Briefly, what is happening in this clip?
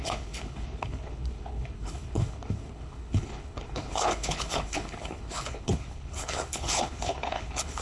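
Soft, irregular taps and rustles: a baby's small steps shuffling on a foam play mat, with clothing rustling.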